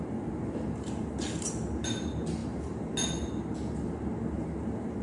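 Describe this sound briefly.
A small metal spoon clinking against a metal bowl and tray while topping is spooned onto dough rounds: about six light clinks, each with a short high ring. Under them runs a steady low rumble.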